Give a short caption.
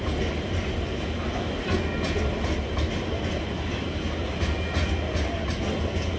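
TasRail diesel locomotive engine rumbling deeply as it hauls the coal train past.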